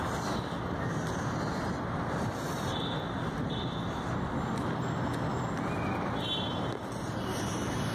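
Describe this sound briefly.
Steady road traffic noise, a continuous hum of passing vehicles.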